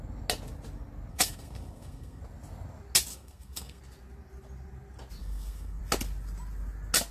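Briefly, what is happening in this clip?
A blade chopping sugarcane stalks: about half a dozen sharp chops at uneven intervals.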